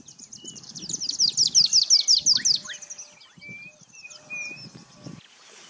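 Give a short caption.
Wild African birds singing in turn. A loud, high, rapid trill comes first.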